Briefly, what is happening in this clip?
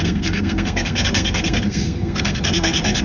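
Thin black felt-tip marker scratching faintly on paper in quick, steady back-and-forth strokes while a small area is filled in.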